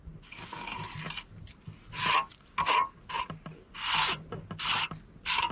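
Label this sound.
rubbing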